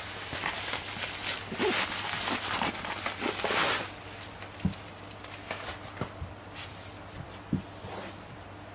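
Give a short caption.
Black plastic wrapping and packing tape being torn and crinkled off a cardboard parcel by hand.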